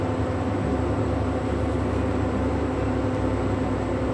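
Steady whir of an induction cooktop's cooling fan running, with a low electrical hum and a faint high whine.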